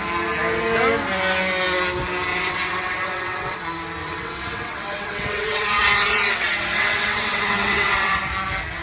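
250cc racing motorcycle engines running at high revs as bikes lap the circuit, their pitch rising and falling through the gears. The sound grows loudest about six seconds in, as a bike passes close by.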